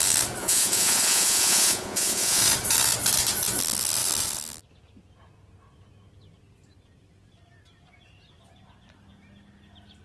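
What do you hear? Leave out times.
Reciprocating saw cutting through a steel exhaust pipe under the car to remove the muffler.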